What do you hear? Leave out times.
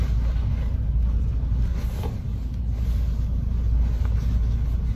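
Steady low room rumble.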